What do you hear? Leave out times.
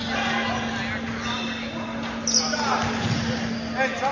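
A basketball dribbled on a hardwood gym floor in repeated sharp bounces, with sneakers squeaking on the court and players calling out, all ringing in a large hall. A steady low hum sits under it.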